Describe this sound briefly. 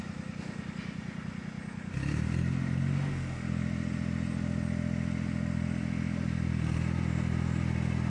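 Iseki TS2810 tractor's diesel engine idling with a rapid, even putter.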